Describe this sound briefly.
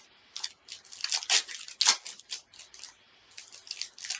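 Foil wrappers of 2021 Panini Select baseball card packs being torn open and crinkled, one pack after another.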